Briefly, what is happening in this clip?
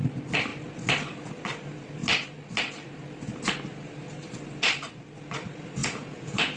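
Kitchen knife slicing potatoes on a wooden cutting board.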